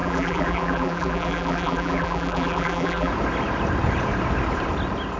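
Vehicle engine idling steadily, with short bird chirps over it; the sound fades away at the very end.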